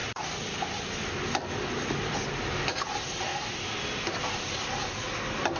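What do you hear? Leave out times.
Chilli paneer with capsicum and onions sizzling in a wok over a high gas flame, with the steady rush of the burner. A spatula scrapes and knocks against the wok now and then as the food is stirred and tossed.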